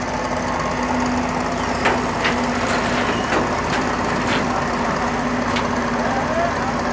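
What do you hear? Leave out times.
Heavy construction machinery's engine running steadily with a constant low drone.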